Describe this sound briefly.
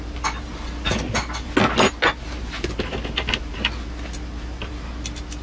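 Small metal RC crawler parts clicking and clinking as a leaf spring mount is fitted to a metal chassis rail and screwed on with a hand screwdriver: scattered sharp taps and knocks.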